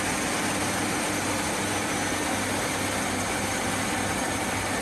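Komatsu D275AX crawler bulldozer's diesel engine running steadily under load as its blade pushes earth, a constant low drone.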